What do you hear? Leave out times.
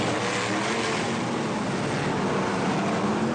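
A pack of BRISCA F1 stock cars' V8 engines racing flat out round an oval, the engine note rising and falling as the cars lap through the turns.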